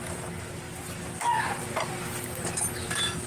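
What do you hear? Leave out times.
Small metal clicks and taps from a hand tool working on a motorcycle's handlebar brake master cylinder.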